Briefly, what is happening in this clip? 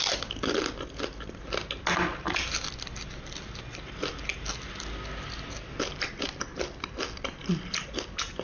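Close-miked eating of fufu with okro soup and crab: continual chewing and crunching of crab shell, with a few much louder sharp cracks.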